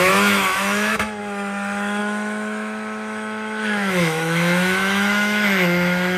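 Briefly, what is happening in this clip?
Ford Fusion's engine revved hard during a reverse burnout, climbing and falling back several times.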